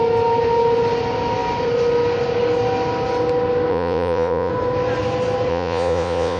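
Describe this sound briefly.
Z 5300 electric multiple unit running, heard from inside the car: a strong steady motor and gear whine that slowly rises in pitch as the train gathers speed, over wheel-on-rail rumble.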